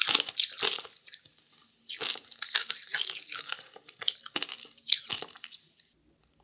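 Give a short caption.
Close-miked biting and chewing of brittle spun-sugar angel-hair candy.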